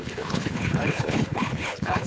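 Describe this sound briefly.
People talking, with a few short handling knocks and clicks between the words.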